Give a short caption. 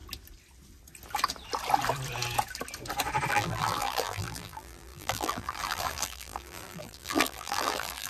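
Water sloshing and trickling in a plastic bucket as a hand stirs and squeezes jaggery into it to dissolve it, in irregular splashes.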